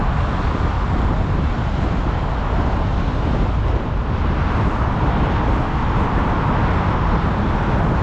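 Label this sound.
car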